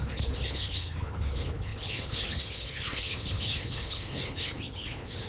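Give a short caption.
A flock of budgerigars chattering in a dense, rapid stream of high chirps, with wings flapping, as they squabble over seed trays while feeding.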